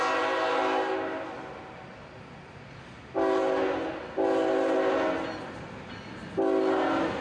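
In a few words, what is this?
train horn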